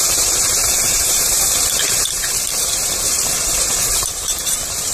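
Eggplant curry with yogurt just poured over it sizzling in a metal karahi over the fire: a steady hiss with a few faint clicks.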